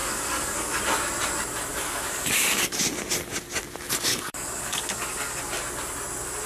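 Handheld torch hissing as it is passed over wet acrylic paint to pop air bubbles, with louder hissing and a few sharp clicks about two and a half to four and a half seconds in.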